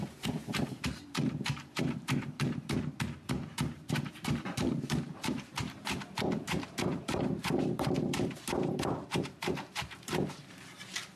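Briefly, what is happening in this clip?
Wooden pestle pounding and grinding chilies, shallots and salt into spice paste in a heavy stone mortar.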